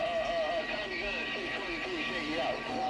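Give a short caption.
CB radio receiving distant skip: garbled, warbling voices talking over one another.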